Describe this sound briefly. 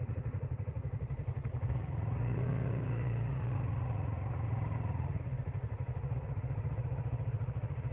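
Yamaha MT-03 motorcycle engine running steadily at low riding speed.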